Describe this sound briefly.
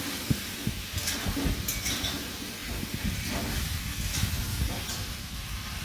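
Potatoes sautéing with spices in an aluminium kadai, a steady sizzle, while a metal spatula scrapes and clinks against the pan as they are stirred.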